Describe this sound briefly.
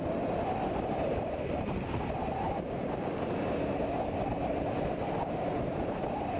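Yamaha RD400's two-stroke parallel-twin engine running at a steady cruise, with wind rushing over the helmet-mounted microphone; the engine note swells and eases gently.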